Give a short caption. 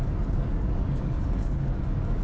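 A car driving at speed on an asphalt highway: a loud, steady low rumble of road and wind noise.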